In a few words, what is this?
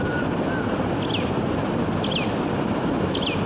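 bird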